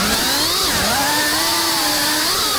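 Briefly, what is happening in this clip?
CineLog35 FPV quadcopter's motors and propellers buzzing loudly, close to the onboard camera, the pitch rising and falling with the throttle.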